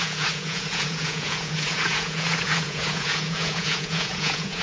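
Rhythmic wet swishing, about two to three strokes a second, from a mash of coca leaves soaked in lime, sulfuric acid and kerosene being worked in a plastic-lined pit. A steady low hum runs underneath.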